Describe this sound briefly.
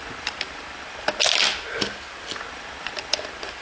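Plastic LEGO bricks clicking and rattling as pieces are handled and pressed together.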